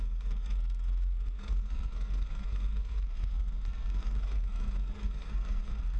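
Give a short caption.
Racing go-kart engine running hard, heard from the driver's helmet camera under a heavy low rumble of wind on the microphone.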